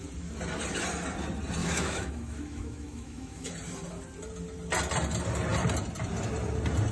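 Cast iron skillet scraping and clanking on a wire oven rack as it is gripped and shifted with an oven mitt, in two bouts about a second and four and a half seconds in, over a steady low hum.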